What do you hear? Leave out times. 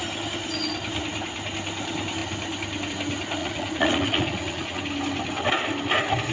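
Komatsu PC200 hydraulic excavator's diesel engine running steadily at low revs, with scattered sharp knocks and clanks, about a dozen, as bucket and stones strike.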